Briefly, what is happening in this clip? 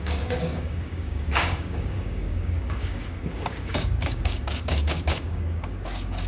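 Irregular clicks and light taps of small hard objects being handled, over a steady low hum.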